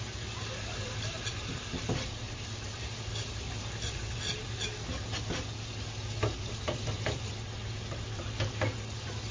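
Tap water running steadily onto a plastic cutting board while a knife scrapes and taps on the board as a cutlassfish is cleaned. There are several sharp knife taps in the second half, over a steady low hum.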